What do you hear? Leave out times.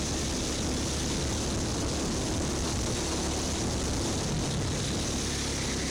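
Go-kart engine running hard at racing speed, loud and steady, picked up close by a camera mounted on the kart.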